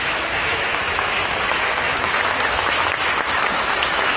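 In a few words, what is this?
applause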